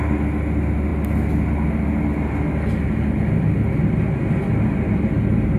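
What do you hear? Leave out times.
Medical helicopter's rotors and turbine engines running loud and steady as it lifts off and climbs away, a deep rumble throughout.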